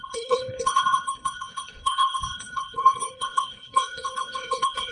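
Livestock neck bell clanking in quick, uneven strokes, each strike ringing on briefly, as a cow grazes; it starts suddenly right at the beginning.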